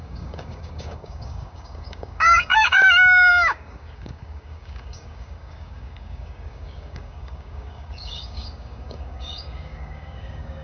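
Wyandotte rooster crowing once, about two seconds in: a short broken opening, then a long held note that drops off at the end.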